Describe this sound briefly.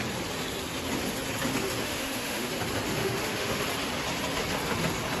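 Toy trains running on metal model-railway track: a steady, continuous noise of wheels on the rails as the trains circle the layout and pass close by.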